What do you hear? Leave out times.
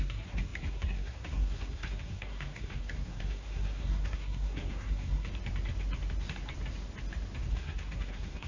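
Steady typing on a Sugar65 mechanical keyboard with Outemu Silent Peach silent switches and ABS double-shot Cherry-profile keycaps. The sound is soft, muted tapping, with the fingertips striking the keycaps louder than the switches.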